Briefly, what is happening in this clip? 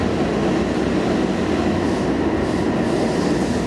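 Stockholm Metro C14 subway car running in a tunnel, heard from inside the carriage.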